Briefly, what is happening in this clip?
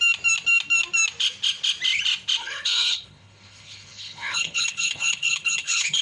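Javan myna (jalak kebo) singing.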